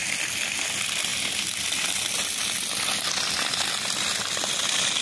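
Steady hiss of water: rain falling onto a flooded lawn, with a sump pump's discharge pipe pouring a stream onto the sidewalk.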